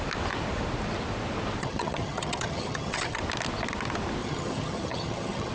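Sharp clicks and taps from a handheld camcorder being handled as it is swung away and back, heard over a steady faint background hiss. The clicks come in a scattered run, thickest in the middle.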